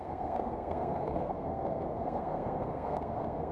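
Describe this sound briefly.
Motorcycle riding at road speed: wind rushing over the microphone, with a low engine drone beneath it that shifts in pitch now and then.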